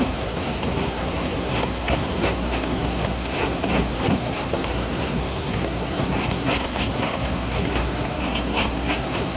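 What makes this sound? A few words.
safety razor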